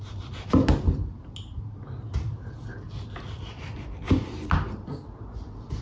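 Kitchen knife slicing through a peeled mango and knocking on a plastic cutting board: a few sharp taps about half a second in and two more around four and a half seconds in, with soft cutting and rubbing sounds between.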